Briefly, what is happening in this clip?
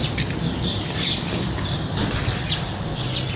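Outdoor ambience with many small birds chirping in quick short calls, over a faint steady low background hum.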